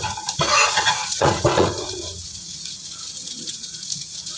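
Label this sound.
stirring wok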